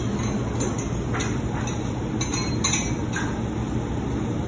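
Kitchen clatter: a handful of light clicks and clinks, irregularly spaced over the first three and a half seconds, over a steady low hum of kitchen equipment.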